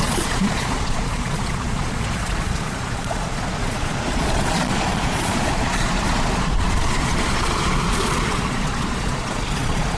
Olympic National Park, Washington, Beach Headlands - Waves over Tidepool Rocks, Headlands North of Third Beach
Olympic National Park 3rd Beach - Waves over Tidepool Rocks